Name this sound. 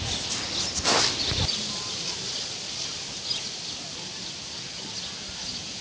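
ambience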